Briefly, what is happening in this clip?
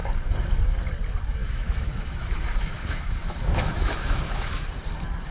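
Wind buffeting the microphone and water slapping against the hull of a small fishing boat, with a steady low rumble.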